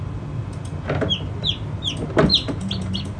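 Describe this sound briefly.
Newly hatched chicken chick peeping in rapid runs of short, high, falling chirps.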